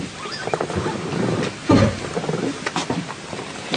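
A pause in stage dialogue: faint knocks and rustles from actors moving on a wooden stage, and a short, low murmured 'mm' about two seconds in.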